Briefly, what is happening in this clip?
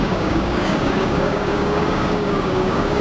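2011 Gillig Advantage transit bus heard from inside the cabin, engine and drivetrain running under a steady rumble.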